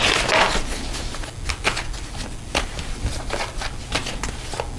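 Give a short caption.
Tarot cards being handled.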